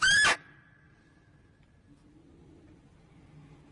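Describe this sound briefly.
A muntjac (barking deer) call played as a hunting lure.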